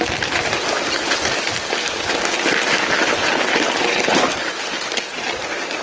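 Folding bicycle's tyres rolling over a loose gravel dirt road: a steady, dense crackle of small stones crunching and ticking under the wheels.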